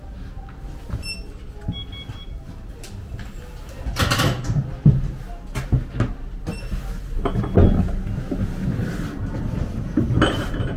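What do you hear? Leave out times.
Scattered knocks and clunks in an echoing room, irregular rather than in a walking rhythm.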